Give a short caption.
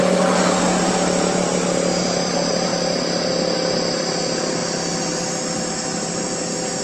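Outdoor ambience of a steady high-pitched insect drone, with motor engines swelling up and fading away several times.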